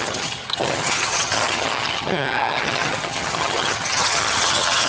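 Clear plastic packaging crinkling and rustling as it is handled, loudest in a burst about two seconds in.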